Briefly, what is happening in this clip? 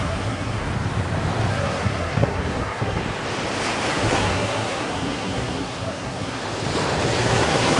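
Small waves breaking and washing up a pebbly sand beach.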